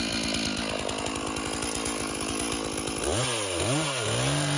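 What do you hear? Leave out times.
Stihl MS461 two-stroke chainsaw idling.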